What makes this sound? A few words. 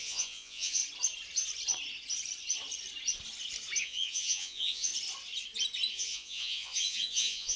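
budgie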